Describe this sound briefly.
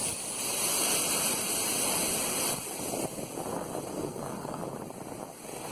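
Ocean surf breaking on a sandy beach, a steady rushing wash that swells and eases, with wind buffeting the microphone.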